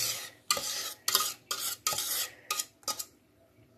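A utensil scraping thick, freshly cooked pastry cream out of a pot into a glass bowl: a quick run of about eight short scrapes that stops a little after three seconds in.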